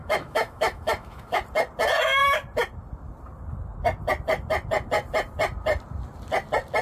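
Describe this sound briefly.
A rooster calling repeatedly beside the nest box where a hen sits.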